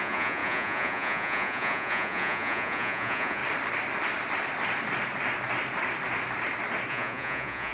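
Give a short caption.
Audience applauding.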